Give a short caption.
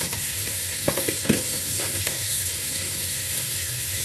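Metal spatula scraping and knocking against an aluminium wok while shrimp and cooked rice are stir-fried, over a steady sizzle of frying.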